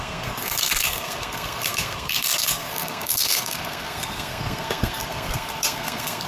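Plastic wrapping on a cardboard parcel rustling and tearing as it is pulled open by hand, in a few short bursts, with light knocks as the box is handled.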